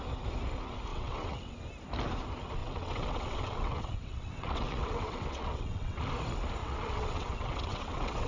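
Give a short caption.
Mountain bike riding fast down a dirt trail: wind rushing over the camera microphone and knobby tyres rolling on dirt, with the bike rattling. The steady rushing noise dips briefly several times.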